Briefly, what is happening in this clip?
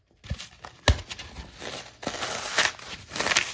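Dry, sun-baked green floral foam being crushed and crumbled between the fingers: gritty crunching and crackling in bursts with sharp little snaps, broken by a few brief pauses.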